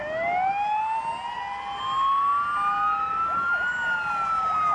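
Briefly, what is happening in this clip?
Several fire engine sirens sounding together as a convoy of fire trucks passes, fast yelping warbles overlapping slow rising-and-falling wails.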